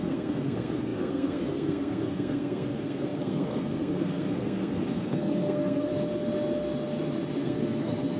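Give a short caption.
Hairline brush polishing machine running steadily, its brush roller turning while a metal plate feeds through on the conveyor to take a hairline finish. A low, even whir.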